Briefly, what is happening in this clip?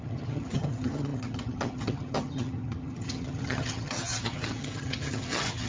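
Plastic shrink wrap crinkling and crackling as it is torn and peeled off a cardboard box, with irregular handling clicks, over a steady low hum.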